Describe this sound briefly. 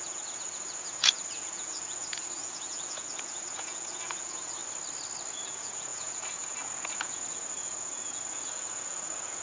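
Steady high-pitched chorus of singing insects.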